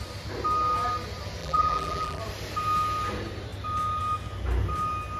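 Scissor lift's motion alarm beeping: a single-pitch beep about half a second long, repeating about once a second, over low construction-site rumble. A low thump comes about four and a half seconds in.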